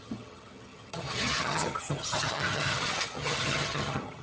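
Rough rubbing and scraping with scattered light knocks as a baking tray is handled in an oven with a cloth oven mitt, starting about a second in and dying away near the end.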